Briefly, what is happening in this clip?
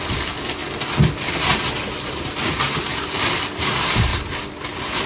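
Rummaging through a box of packaged merchandise: packaging rustling, with scattered knocks as boxed items are shifted.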